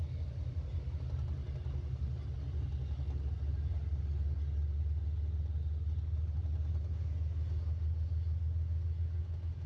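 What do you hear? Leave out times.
Diesel engine of a GE Dash 8-32BWH passenger locomotive running under power, heard close behind the locomotive.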